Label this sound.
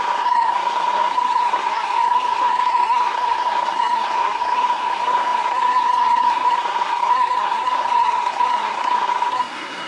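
departure buzzer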